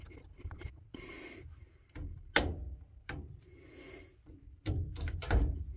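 Handling clicks and knocks of work on a plastic wall outlet. The sharpest click comes about two seconds in. Near the end a power cord's plug is pushed into the receptacle, with a cluster of knocks and a final click.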